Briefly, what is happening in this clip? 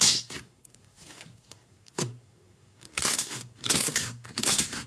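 Slime being poked and squeezed by hand, making sharp clicking pops.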